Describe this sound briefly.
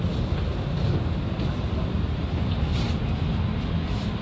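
Steady road traffic at a busway junction: the low rumble of bus and car engines with motorbikes passing.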